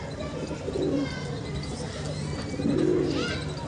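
Domestic pigeons cooing, twice: once about a second in and again, louder, about three seconds in.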